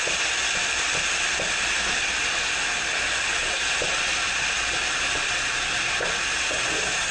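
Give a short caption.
Ground turkey and onions sizzling steadily in a hot skillet, with a few light taps of a spatula against the pan as the meat is chopped up to brown.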